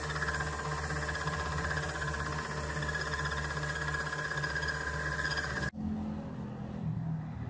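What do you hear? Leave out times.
Small benchtop metal lathe motor spinning up and running, turning a brass blank while it is cut in two, with a steady whir and a high hiss.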